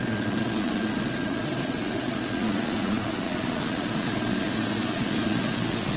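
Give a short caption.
Tormach CNC lathe running a cycle with the flood coolant on the turret tool: a steady hiss of coolant spray against the enclosure, with thin high motor whines coming and going.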